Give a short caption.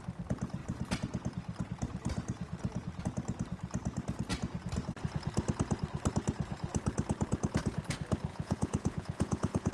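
Antique stationary gas engines running.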